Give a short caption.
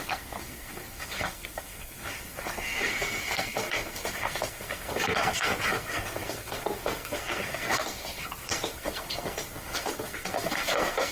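Handling noise of a fuel tank being fitted into a model airplane fuselage: scattered light clicks, taps and rustles.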